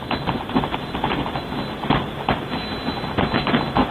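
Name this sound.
stylus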